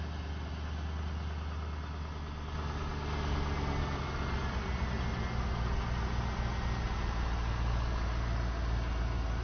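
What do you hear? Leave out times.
LS1 5.7 L fuel-injected V8, freshly started, idling steadily.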